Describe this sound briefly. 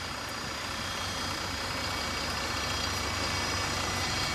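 A steady hum and rush of airport terminal background noise.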